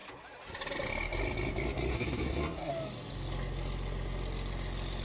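John Deere 4640 tractor's six-cylinder diesel engine starting up and running unevenly for a few seconds. It settles into a steady low idle about three seconds in.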